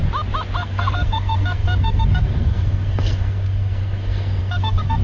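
Nokta Makro Simplex metal detector beeping: quick runs of short tones at a couple of different pitches, some rising, as the coil is swept back and forth over a target in the sand. One run fills the first couple of seconds and another comes near the end.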